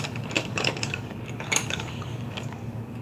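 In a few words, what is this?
markers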